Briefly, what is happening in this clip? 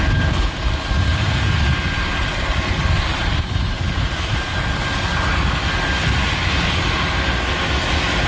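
Eurocopter AS365 N3 Dauphin helicopter running on the ground, its twin turboshaft engines whining with several steady tones over the low noise of the turning rotors.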